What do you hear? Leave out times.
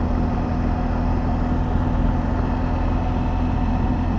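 BMW R1200GS Adventure's boxer-twin engine accelerating through the gears.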